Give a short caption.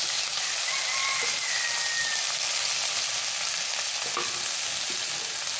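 Oil sizzling steadily in a pan as cooked basmati rice is tipped in on top of the frying vegetables.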